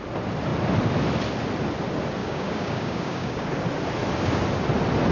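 Rough, storm-whipped sea surging and breaking on a rocky shore, with wind. The surf swells about a second in, and a bigger wave crashes near the end.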